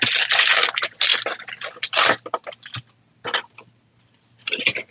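Wrappers of 2023 Bowman baseball card packs crinkling as the packs are pulled out of the hobby box and stacked by hand: a long rustle at first, then a few shorter bursts.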